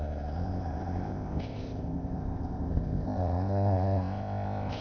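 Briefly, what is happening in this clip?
Mitsubishi TL23 two-stroke brush cutter running and cutting grass and vines. The engine note rises and falls as the throttle is worked, with frequent scraping strikes as the cutting head hits the growth.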